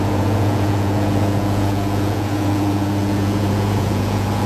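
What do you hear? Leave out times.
A steady low hum with a stack of even overtones over a constant hiss, unchanging throughout, like a ventilation unit or other running machinery.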